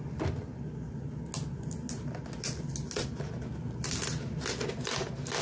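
Fingers handling and prying at a cardboard collector's box, opening its glued end flap: scattered clicks and taps of cardboard, coming thicker in the last couple of seconds.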